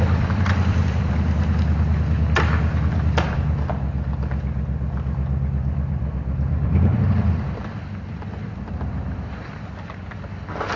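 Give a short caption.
Pickup truck door shutting with a knock.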